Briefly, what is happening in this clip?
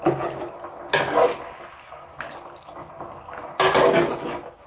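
A metal serving spoon stirring soup in an electric skillet, knocking and scraping against the pan in irregular clinks as it moves through the broth.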